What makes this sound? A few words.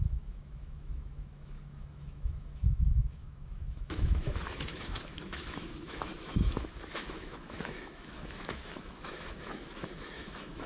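footsteps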